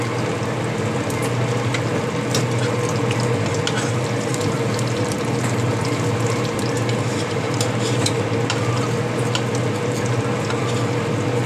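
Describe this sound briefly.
Dried salted sardines (tuyo) frying in hot oil: a steady sizzle, with scattered sharp clicks of metal tongs as the fish are turned and lifted out. A steady low hum runs underneath.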